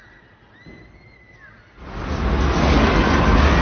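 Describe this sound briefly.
Outdoor street ambience.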